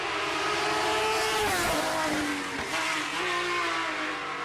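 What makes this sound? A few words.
race car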